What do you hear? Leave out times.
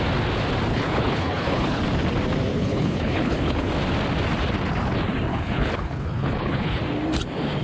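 Yamaha YZ250 two-stroke dirt bike engine under way on a trail, its revs rising and falling over and over as the throttle is worked through the ride.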